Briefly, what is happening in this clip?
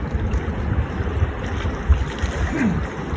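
Steady outdoor wind and water noise, with wind gusting on the microphone.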